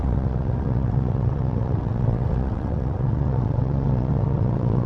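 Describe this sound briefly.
Kymco Downtown 350i scooter's single-cylinder engine running while riding in city traffic, a steady drone that shifts in pitch now and then with the throttle.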